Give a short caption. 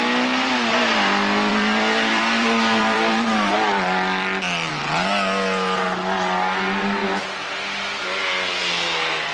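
Hillclimb race cars' engines accelerating hard up the course, one car after another: each note climbs steeply and drops back at every gear change, with a few deeper lifts where the cars brake into bends.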